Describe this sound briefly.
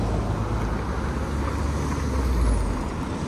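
City street traffic.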